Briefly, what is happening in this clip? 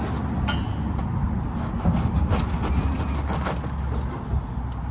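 Knife sawing back and forth through a crusty bun of a deep-fried oyster sandwich on a plate, with scraping, crunching strokes and small clicks of the blade. A low steady rumble runs underneath.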